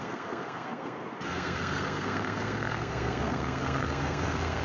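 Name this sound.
propeller airplane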